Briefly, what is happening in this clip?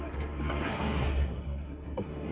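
Scraping and rustling as a thin wire is handled and pressed onto the audio-out terminals of a DIY MP3 player board, in uneven swells.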